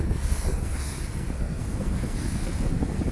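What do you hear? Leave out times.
Wind buffeting the microphone, steady and loud, over the rush of sea water around a moving boat.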